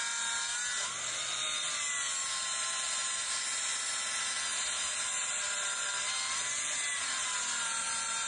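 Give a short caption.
Circular saw on its stock blade, cutting slowly through a hard, dry hardwood board.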